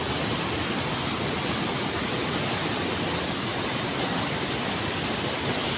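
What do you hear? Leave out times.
Floodwater pouring over an overflowing dam spillway and churning below it, a steady rushing noise.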